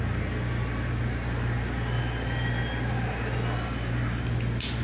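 Steady low electrical hum, with a short click near the end.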